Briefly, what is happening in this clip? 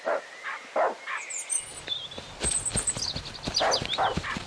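Outdoor soundscape.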